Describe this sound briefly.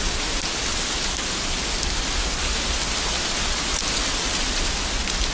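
Steady heavy rain, with a constant low rumble underneath and a few sharp drop ticks now and then.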